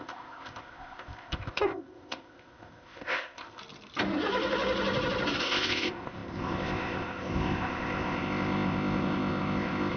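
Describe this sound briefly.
1961 Ford Ranchero's 170 straight-six, heard from the cab, being started.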